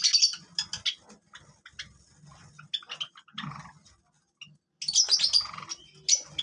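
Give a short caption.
A flock of Java sparrows chirping in quick, high, overlapping notes.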